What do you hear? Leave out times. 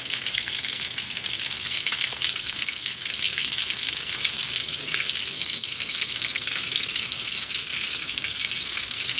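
Heavy rain falling on concrete and grass, with water pouring off the roof edge and splashing onto the walkway: a steady, dense hiss.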